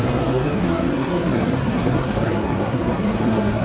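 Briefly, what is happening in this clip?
Car driving at a steady speed: a steady engine hum with tyre and road noise.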